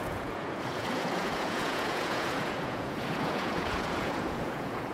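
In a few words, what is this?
ocean waves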